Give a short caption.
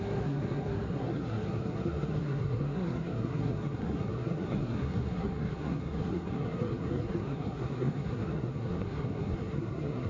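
Steady jet airliner cabin noise: the engines and airflow give an even rumble, heard from a window seat over the wing during descent to landing.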